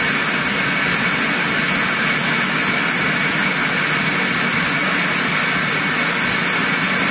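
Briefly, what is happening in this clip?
Turbomeca Turmo C6 gas turbine engine running steadily on a test stand: a loud, even rush with a constant high-pitched turbine whine.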